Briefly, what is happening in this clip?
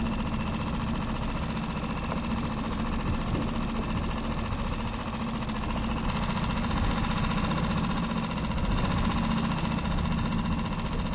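Small boat motor idling steadily.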